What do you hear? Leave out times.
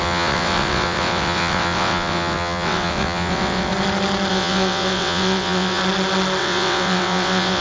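Walkera QR X350 PRO quadcopter's electric motors and propellers humming steadily in flight, recorded by its onboard camera. The pitch wavers slightly, and wind rushes over the microphone.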